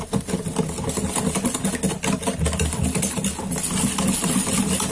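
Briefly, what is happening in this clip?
Wire whisk beating thin crepe batter in a glass bowl: a fast, dense clicking and tapping of the wires against the glass.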